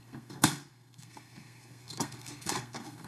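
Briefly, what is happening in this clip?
Duct tape and a cutter being handled and worked at close range: irregular clicks and crackles, with a few sharp louder clicks, over a faint steady low hum.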